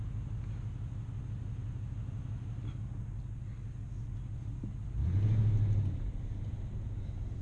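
Car engine running at low speed with a steady low rumble, heard from inside the cabin; about five and a half seconds in it swells louder for about a second.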